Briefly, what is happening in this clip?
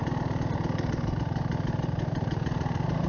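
Motorcycle engine running steadily while riding along, with only small changes in level.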